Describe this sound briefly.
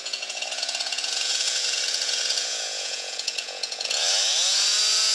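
Gas chainsaw cutting through an ash trunk.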